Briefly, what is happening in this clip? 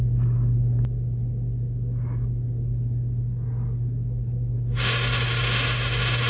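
A coin rattling and whirring as it spins on a wooden desk.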